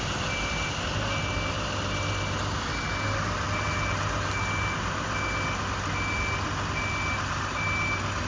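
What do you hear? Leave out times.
A backup alarm beeping steadily and evenly over the drone of a heavy diesel engine, as a crawler crane lifts and swings a long bridge beam.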